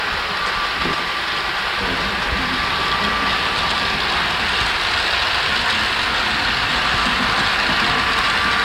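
Model electric train, a locomotive with double-deck coaches, running along the layout's track: a steady rolling hiss with a faint whine, growing slightly louder as it passes.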